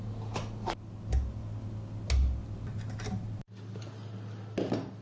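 Clicks and knocks of a mains plug being pushed into a plastic extension socket and handled, over a steady low electrical hum; the loudest knock comes about halfway through. After a sudden change the hum stops, leaving a light hiss and one more click near the end.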